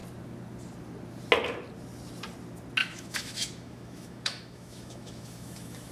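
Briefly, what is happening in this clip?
Pool balls clacking in a nine-ball game.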